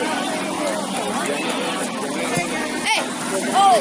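Distant chatter and calls from players and sideline spectators at an outdoor youth soccer game, with one short, loud shout about three seconds in.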